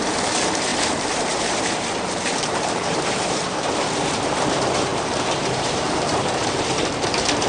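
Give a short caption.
Heavy downpour: rain coming down hard and steady as a dense hiss.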